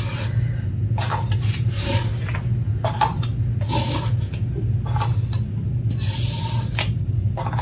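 A scraper dragged across a plastic-covered table in short, irregular strokes, about one a second, scraping up wet acrylic pouring paint drippings into a cup. One stroke near the end is longer. A steady low hum runs underneath.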